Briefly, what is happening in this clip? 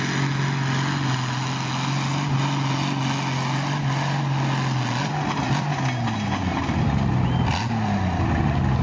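Antique pulling tractor's engine running hard at steady revs under load as it drags the weight sled.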